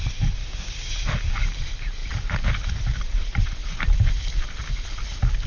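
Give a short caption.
Footsteps through tall dry grass.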